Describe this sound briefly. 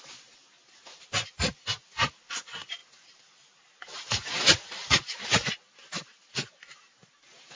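A wooden digging stick jabbing and scraping into dry soil and leaf litter while a hole is dug by hand.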